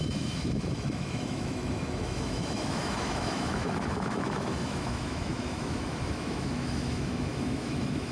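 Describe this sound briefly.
Steady low mechanical drone with a constant hum, typical of engines idling or running out of sight.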